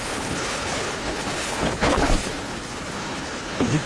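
Steady sea ambience, a wash of water and waves. There is a short louder noise about two seconds in, and a brief low sound falling in pitch near the end.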